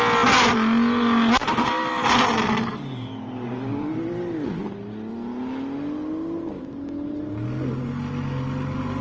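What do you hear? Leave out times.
Tuned car engine revved hard again and again, with sharp exhaust cracks and bangs between the revs.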